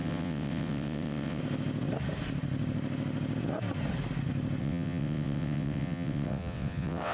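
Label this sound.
motorcycle engine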